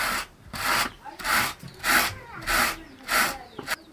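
Raw wool being carded by hand, a toothed carder drawn through the fibres in six even strokes a little more than half a second apart.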